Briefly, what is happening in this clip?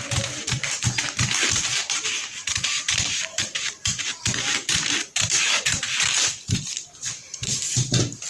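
Scissors snipping through stiff brown pattern paper in a run of short cuts, with the paper crinkling as it is handled.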